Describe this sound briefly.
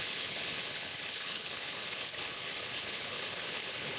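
Steam locomotive hissing loudly with escaping steam.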